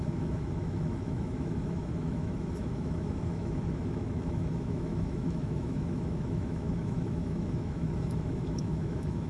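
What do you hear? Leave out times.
Steady low rumble and hum of laboratory ventilation.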